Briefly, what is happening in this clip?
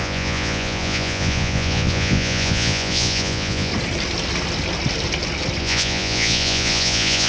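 Water trickling and splashing on the wet deck of a wooden fishing boat, with the low steady hum of the boat's engine running underneath.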